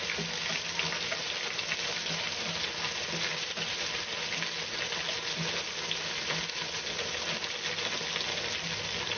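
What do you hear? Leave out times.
Pieces of pig lung sizzling loudly in hot oil in a non-stick pan, stirred with a wooden spatula.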